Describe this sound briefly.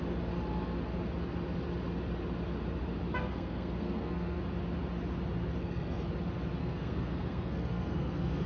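A train pulling into the station.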